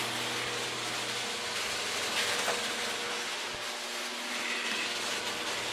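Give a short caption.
Electric garage door opener running as the door closes.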